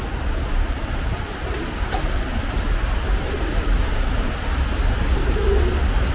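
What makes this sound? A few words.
pigeon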